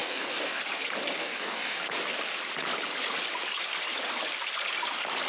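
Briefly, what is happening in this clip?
Small mountain stream or spring trickling and splashing steadily, with scattered sharp clicks and knocks over it.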